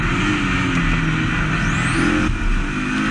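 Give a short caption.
Racing engine heard onboard during a hill-climb run.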